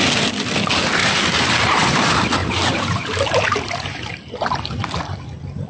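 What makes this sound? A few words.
water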